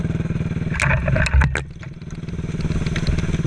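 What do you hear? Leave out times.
Yamaha YFZ450R quad's single-cylinder four-stroke engine running at low speed on a trail.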